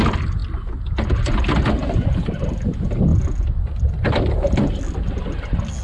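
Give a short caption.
Choppy water lapping against a small skiff's hull under a steady low rumble of wind, with irregular clicks and knocks throughout.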